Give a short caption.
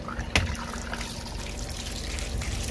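A car engine running low and steady while the tyre rolls over objects, with sharp cracks of them breaking under the wheel spread through, and liquid spilling.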